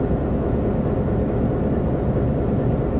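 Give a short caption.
Taiwan Railway diesel-electric locomotive idling, a steady unbroken engine drone with a constant hum.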